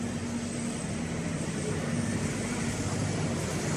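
Steady low rumble and hum of city street noise, a few low steady tones under a broad wash of sound, slowly getting a little louder.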